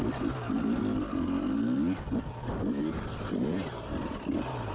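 Enduro motorcycle engine revving hard on a fast dirt lap, its pitch rising and dropping several times as the throttle is worked, with a longer climb that falls away about two seconds in.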